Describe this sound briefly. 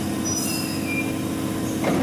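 London Underground Piccadilly line 1973 Stock train pulling into the platform over curved track and slowing: a steady rumble of wheels on rail with wheel squeal.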